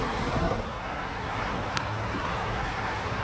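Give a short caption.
A 2004 Nissan Pathfinder's 3.5-litre V6 idling steadily, heard from outside the vehicle, over steady outdoor background noise.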